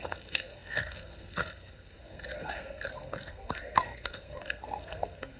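A child chewing food close to the microphone: faint, irregular wet mouth clicks and smacks.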